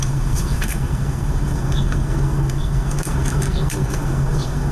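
Light, irregular clicks of IC sockets' metal pins and plastic bodies being pushed into and shifted about on a perforated prototyping board, over a steady low hum.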